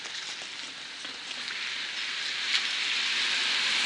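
Car tyres hissing on wet asphalt, growing steadily louder as the car approaches. There are a few faint crackles in the first moments.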